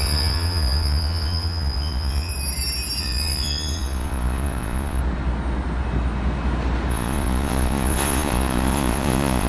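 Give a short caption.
MTA subway track inspection car running into an underground station: a low rail rumble throughout.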